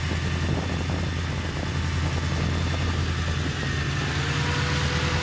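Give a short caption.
Chevrolet Monza's V8 engine running at a steady idle.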